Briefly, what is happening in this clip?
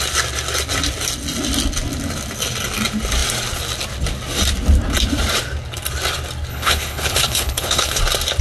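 Tissue paper rustling and crinkling as a wrapped bundle is unfolded, with a few dull bumps from handling.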